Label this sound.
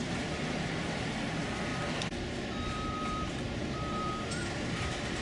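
reversing alarm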